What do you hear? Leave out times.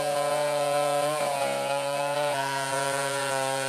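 Two-stroke Stihl chainsaw cutting coconut wood into beams, held at a steady high rev under load.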